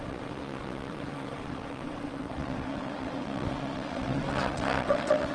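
Ford Bronco's engine running steadily at low revs as it crawls up a slickrock ledge. From about four and a half seconds in, a few short sharp pitched sounds come in over it.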